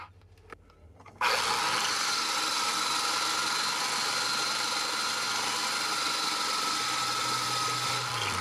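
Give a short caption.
A homemade 12 V DC drill press running and drilling down into a clamped workpiece: a steady motor whine over the rough noise of the bit cutting.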